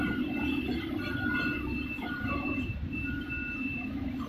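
Fried-snack production line machinery running with a steady hum, a thin high whine that comes and goes, and a brief clatter near the end.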